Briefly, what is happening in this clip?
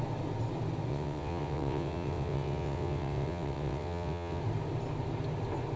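Tractor engine running steadily under load while pulling a ripper through the ground: a steady low drone.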